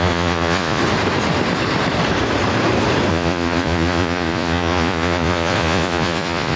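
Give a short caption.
Double-stack intermodal freight train rolling past: a steady rumble and clatter of wheels on rail.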